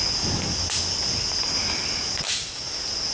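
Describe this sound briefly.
Night insects, crickets, calling in a steady high chirr.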